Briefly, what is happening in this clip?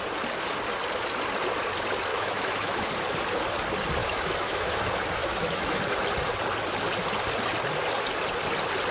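Small freshwater lake waves washing steadily onto a sandy shore.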